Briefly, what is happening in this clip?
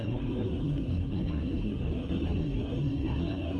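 Freight train of loaded ethanol tank cars rolling past, a steady rumble of steel wheels on rail.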